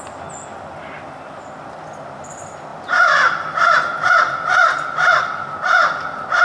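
American crow cawing seven times in a steady series, about two caws a second, starting about two and a half seconds in.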